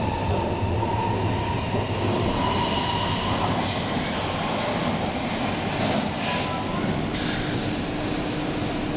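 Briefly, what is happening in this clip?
Hamburg S-Bahn class 474 electric train running along the underground platform and away.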